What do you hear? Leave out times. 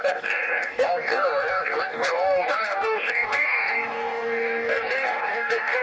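Distant voices coming in over a Uniden Grant LT radio on 27.085 MHz, thin and garbled, with crackling static clicks throughout.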